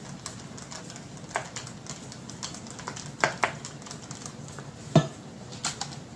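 Irregular light plastic clicks and taps as powdered chickpea egg replacer is shaken from a plastic pour-spout bottle into a plastic measuring cup, with one sharper knock near the end.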